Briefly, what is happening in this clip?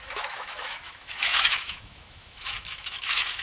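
Yellow perforated plastic sand scoop dug into a shallow creek bed and lifted out, water sloshing, splashing and draining out through its holes in irregular bursts.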